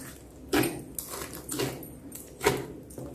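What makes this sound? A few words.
slime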